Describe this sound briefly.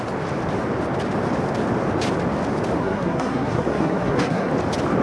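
Steady rushing outdoor noise, with many faint, short clicks scattered through it.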